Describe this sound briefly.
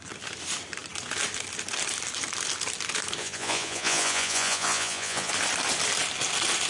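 Clear plastic packaging crinkling and rustling as it is handled: the plastic sleeve of a diamond-painting canvas and strips of bagged rhinestones, in a continuous run of small crackles.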